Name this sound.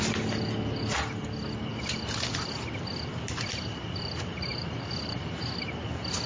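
cricket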